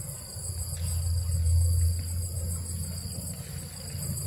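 Insects chirring steadily in several high-pitched tones, over a low steady hum.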